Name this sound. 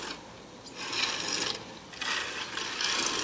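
snow scraping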